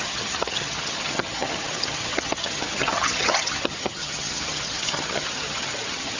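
Steady rain pattering, with many scattered sharp drop ticks over an even hiss.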